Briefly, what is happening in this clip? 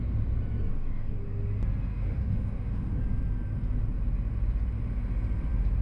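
Cab door latch and clunks as someone climbs into a John Deere tractor cab.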